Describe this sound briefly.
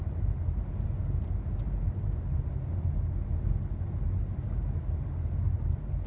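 A car's engine and road noise heard from inside the cabin while driving.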